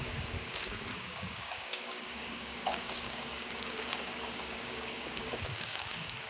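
Crinkling and rustling of a foil-lined paper rice wrapper being unwrapped and folded by hand, with scattered small crackles and a couple of sharper clicks.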